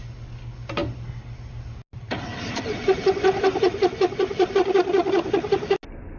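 Valve seat cutter in a head machine cutting down a newly installed oversized intake valve seat in a cast-iron cylinder head, chattering in a fast, even rhythm of several pulses a second. Two short sharp metal knocks come before the cutting, and after a cut near the end a quieter steady machine hum remains.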